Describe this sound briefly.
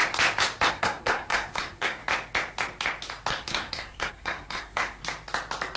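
A small group of people clapping their hands in applause, a steady run of quick claps.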